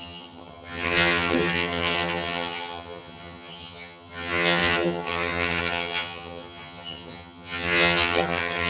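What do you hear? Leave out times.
Repetitions of a lat pulldown on a chain-driven machine.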